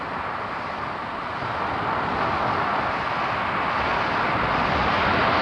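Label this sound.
ambient noise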